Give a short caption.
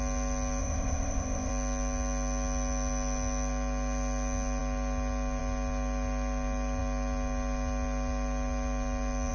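Steady electrical mains hum and buzz of high-voltage power equipment: a constant low drone with many steady overtones, unchanging throughout.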